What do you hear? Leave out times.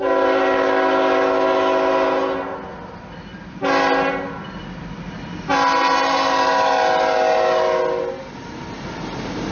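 CSX freight locomotive's air horn sounding for the grade crossing: a long blast, a short one and another long one.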